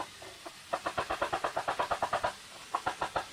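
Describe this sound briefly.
Kitchen knife slicing garlic cloves into thin flakes on a wooden cutting board.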